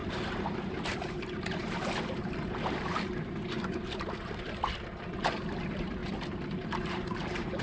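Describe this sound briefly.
Outrigger fishing boat's engine running steadily, a constant hum, with water slapping against the hull and scattered small knocks and clicks.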